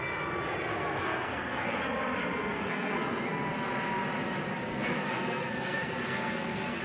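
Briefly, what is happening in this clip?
Airbus A320-family jet airliner climbing out after takeoff: a loud, steady jet engine rush with whining tones that slowly fall in pitch.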